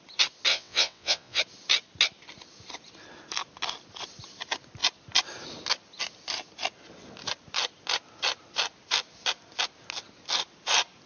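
Quick, short scraping strokes, about four a second, as a small silicone tool scrapes half-set exterior grout along the joints between cut limestone blocks.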